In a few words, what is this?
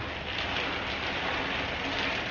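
bicycle tyres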